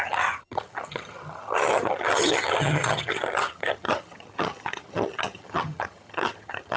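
Close-miked eating of luosifen (river snail rice noodles): a longer noisy stretch of slurping about one and a half seconds in, then steady chewing with many small wet clicks and crunches.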